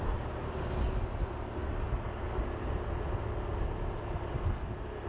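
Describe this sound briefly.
Wind buffeting a moving camera's microphone, with road and tyre rumble, during a fast downhill ride.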